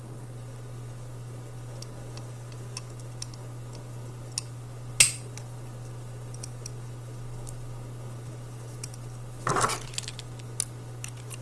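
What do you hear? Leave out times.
Scattered metal clicks and taps of an OTF knife's parts being handled and fitted back together: handle scale, carriage and trigger.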